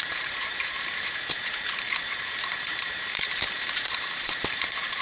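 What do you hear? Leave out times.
Scattered light clicks, taps and clacks of small metal parts being handled on a plywood-and-aluminium CNC Z-axis assembly as its stepper-motor mount is loosened and readjusted.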